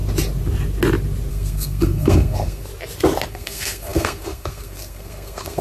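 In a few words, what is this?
mixing bowl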